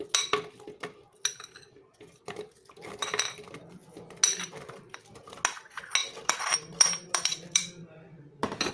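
Steel spoon clinking against a ceramic bowl as cubed fruit is scooped into a plastic blender jar: irregular sharp clinks with a short bright ring, with soft knocks of the pieces dropping into the jar.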